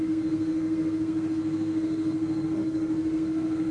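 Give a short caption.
Cabin noise of a Boeing 777-200 airliner taxiing, its engines at idle: a loud, steady hum over a low rumble.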